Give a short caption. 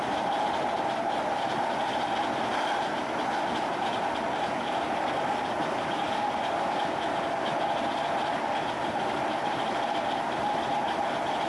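Interior sound of a Class 321 electric multiple unit running at a steady speed: the whine of its Brush TM2141C traction motors holds one steady pitch over the constant rumble of wheels on the rails.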